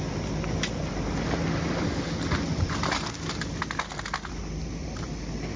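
JCB backhoe loader's diesel engine running steadily as its bucket works among river rocks, with a cluster of sharp knocks and clatters of stone about halfway through.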